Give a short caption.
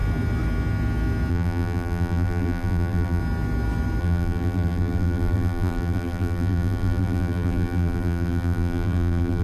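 Jetliner turbofan engines heard from inside the cabin, a steady whine of several held tones over a loud low rumble as the Boeing rolls along the runway.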